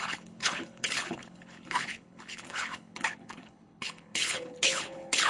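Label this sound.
wok spatula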